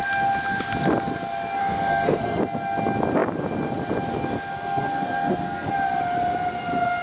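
Outdoor tornado warning siren sounding a steady wail, its pitch sagging slightly about six seconds in, over rough, gusty wind noise on the microphone.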